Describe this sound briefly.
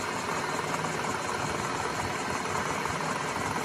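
Metal lathe running steadily, its boring tool cutting inside the bore of a spinning gearbox gear and curling off steel chips: the gear's bearing seat being machined out.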